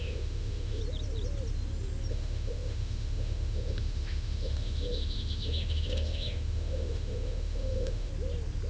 Luttons, UK - mole ... above ground ...
Mole ... above ground ... just a chance encounter ... parabolic ...
12 June 2014, 06:02